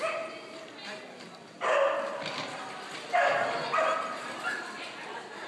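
A dog barking in short, separate bursts, about four of them, with voices mixed in.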